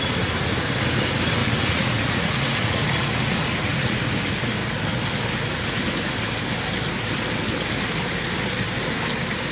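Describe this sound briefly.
Steady rush of water flowing along a village canal channel.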